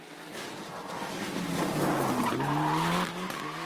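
Mitsubishi Lancer Evo IX rally car's turbocharged four-cylinder engine at full speed, closing in and passing, with tyre and loose-surface noise. It grows louder to a peak about two to three seconds in. The engine note dips and then holds steady, and the level drops a step just after three seconds.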